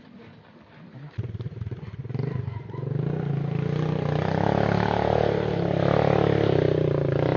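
Small motorcycle engine pulling away about a second in, its sound building over the next few seconds and then running steadily.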